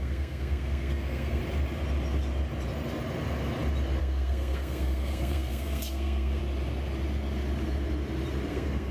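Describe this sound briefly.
Heavy diesel trucks passing close by in road traffic: a steady, loud low engine rumble with tyre noise.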